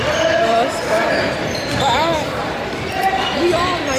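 Basketball bouncing on a hardwood gym floor during play, with voices in the gym.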